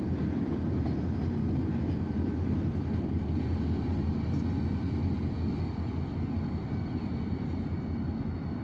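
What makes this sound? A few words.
freight train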